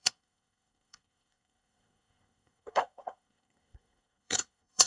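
Casino chips clicking as they are picked up and stacked: about eight or nine short, sharp clicks at irregular intervals, with a pause of roughly a second and a half in the middle.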